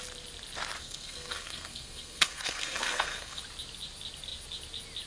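A small largemouth bass dropped back into the lake: a sharp slap on the water a little under halfway through, followed by a short splash. Insects chirp in a fast, even pulse throughout.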